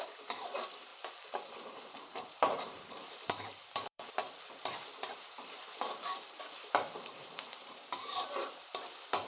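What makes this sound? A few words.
frying onions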